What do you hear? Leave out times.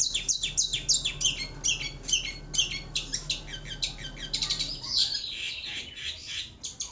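Caged long-tailed shrike (pentet) singing.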